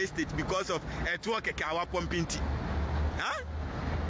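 A man talking, over a steady low rumble of road traffic; the talk breaks off about two and a half seconds in, leaving the traffic noise.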